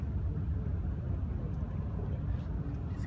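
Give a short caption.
Outdoor ambience: a steady low rumble throughout, with faint voices and a few faint, scattered clicks.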